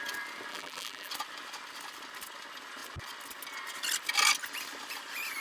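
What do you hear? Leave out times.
Rubber front hood seal squeaking and rubbing as it is worked through the WD-40-lubricated channel around a 1961 VW Beetle's hood opening, in short irregular bursts with scattered clicks.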